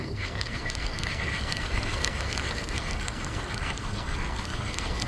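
Spinning reel being cranked steadily while a hooked fish is reeled in on a float rod. It gives a faint steady whine with light ticking over open-air background noise.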